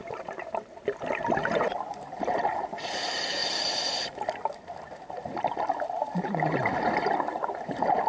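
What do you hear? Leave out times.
Scuba regulator breathing heard underwater: short hisses of inhalation through the demand valve, alternating with long, gurgling rushes of exhaled bubbles, in a slow repeating cycle.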